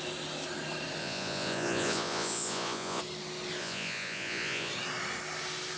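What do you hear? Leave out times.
Simplicity 7350 upright vacuum's 12-amp two-stage motor running in tool mode, with suction drawn through the hose. A steady motor hum sits under a rush of air that changes in strength and tone several times.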